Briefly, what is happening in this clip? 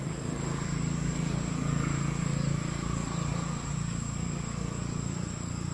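Forest insects droning in one steady high-pitched tone.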